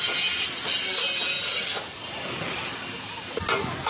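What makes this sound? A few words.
scraping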